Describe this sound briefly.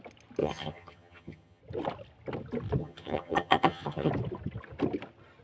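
Irregular knocks, creaks and water splashes from a small boat, with the handling noise of a heavy rod and reel, as an angler fights a hooked big tuna.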